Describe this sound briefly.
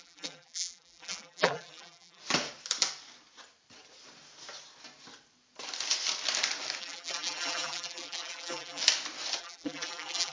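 A cardboard shipping box being opened by hand: a few sharp knocks and scrapes from the box and its flaps.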